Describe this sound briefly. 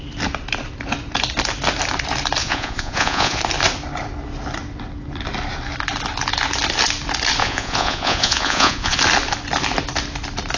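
Plastic wrapper of a Topps baseball card fat pack crinkling as it is handled and pulled open by hand.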